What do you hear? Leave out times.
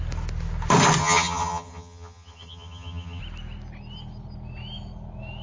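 Birds chirping and trilling over a steady low mechanical hum.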